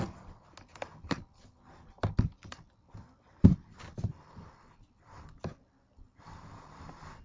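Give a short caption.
Irregular thumps, knocks and rustling as a small dog humps a plush toy pressed against the camera.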